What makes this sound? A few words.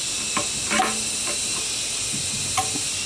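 hiss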